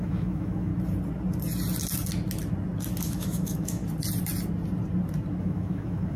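Three short, crisp rasps as an onion is worked by hand with a kitchen knife, its ends cut off and its papery skin pulled away, over a steady low hum.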